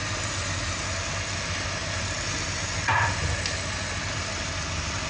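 A sharp knock on a pressure cooker pot about three seconds in, with a lighter click half a second later, over a steady low hum.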